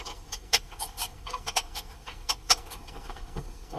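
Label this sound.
ratchet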